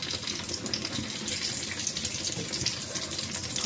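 Egg-coated potato-and-chicken cutlets shallow-frying in hot oil in a pan: a steady sizzle with many small crackles.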